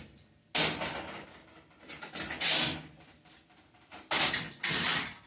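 Electric stove's coil burner elements and metal drip pans being unplugged, lifted out and set down. There are several separate metallic clatters and scrapes, about six in all, each cutting off sharply.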